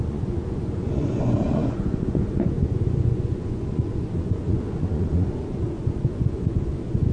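Sleeping dog snoring, low rumbling breaths.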